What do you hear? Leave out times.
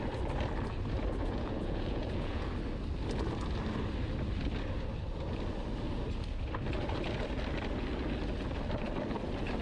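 Wind buffeting the microphone of a mountain bike's onboard camera, mixed with the steady noise of tyres on a dirt trail and the bike rattling over bumps as it rides along.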